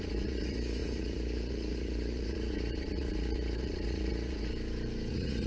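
Small electric vacuum pump running with a steady, unchanging hum, evacuating a homemade plexiglass vacuum chamber through a hose. It cannot pull a strong vacuum, which the owner puts down to an air leak somewhere in the chamber.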